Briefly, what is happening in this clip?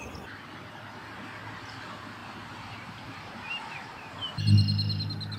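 Scattered bird chirps and short calls over faint outdoor background noise.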